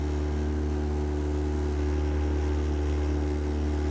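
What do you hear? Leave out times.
Boat motor running steadily at an even, unchanging pitch, loud throughout.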